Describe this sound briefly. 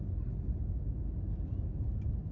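Steady low rumble inside the cabin of an Airbus A320 rolling on the ground after landing, the noise of its engines and wheels heard through the fuselage.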